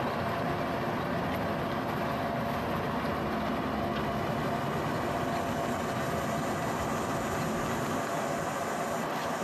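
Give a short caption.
Steady outdoor background noise, an even rush with a faint hum under it, unchanging throughout.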